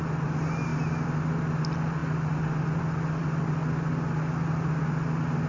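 Steady low mechanical hum, with a faint click about one and a half seconds in.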